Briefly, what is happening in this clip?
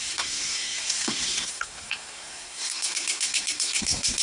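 Axe chopping into an upright ash board to hew out a handle blank.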